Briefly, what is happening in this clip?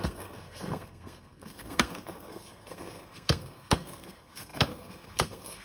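Slime being squeezed and worked by hand, with irregular sticky clicks, pops and squelches.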